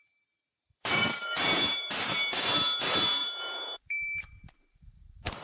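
Shot-timer start beep, then a Glock 19 9 mm pistol firing a quick string of five shots at steel targets, the steel plates ringing after the hits. A second timer beep follows, and near the end the same string starts again, with shots and ringing steel.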